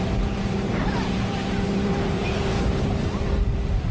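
Motorboat engine running at a steady pitch while the boat is under way, over the rush of water along the hull.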